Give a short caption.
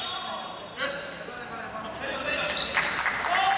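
A basketball bouncing on a hardwood gym floor amid players' shouting voices, echoing in a large hall.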